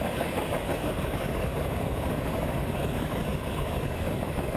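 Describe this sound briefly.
Freight train of tank cars and boxcars rolling past close by: a loud, steady noise of steel wheels running on the rails.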